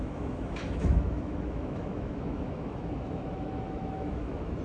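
R160A-1 subway car's sliding doors closing about a second in, a brief hiss ending in a heavy thud, over the steady hum of the car's ventilation and equipment. A faint steady tone sounds for about a second near the three-second mark.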